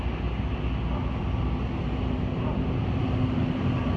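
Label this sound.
fire truck engine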